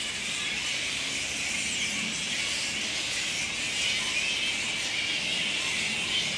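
A roosting colony of grey-headed flying foxes calling all at once: a steady din of many overlapping high-pitched squeals and chatters.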